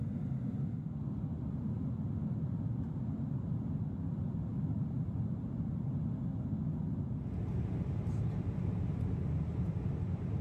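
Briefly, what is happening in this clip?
Steady cabin noise of a Boeing 777 airliner at cruise: a low, even rush of engines and airflow.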